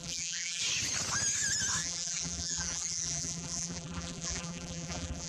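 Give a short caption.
Young long-tailed macaque screaming in distress while being roughed up by another monkey.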